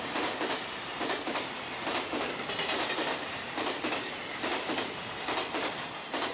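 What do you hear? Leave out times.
Electric-hauled container freight train passing close by: its wheels clack over the rail joints in a steady, rapid rhythm.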